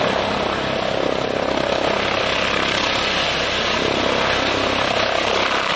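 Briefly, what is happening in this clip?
Airbus H145 D3 helicopter's twin Arriel 2E turboshaft engines and five-bladed rotor running on the ground at flight idle and above, a steady turbine and rotor noise.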